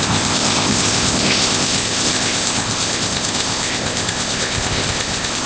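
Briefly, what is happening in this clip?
Hose-fed garden sprinklers spraying water onto a wet brick-tiled roof: a steady hiss and patter of spray, with a steady low rumble underneath.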